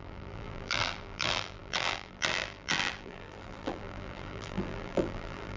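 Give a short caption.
Club hammer striking a chisel held against the top of a door frame, chipping the frame out.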